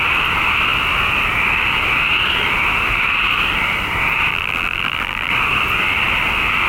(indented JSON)
{
  "title": "Lingueglietta Imperia, Italien - Nightfrogs",
  "date": "2013-06-03 23:23:00",
  "description": "At night in the small village Lingueglietta. You hear lots of frogs and no cars",
  "latitude": "43.87",
  "longitude": "7.93",
  "altitude": "308",
  "timezone": "Europe/Rome"
}